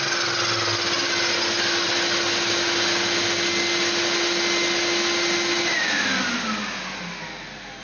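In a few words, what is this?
miter saw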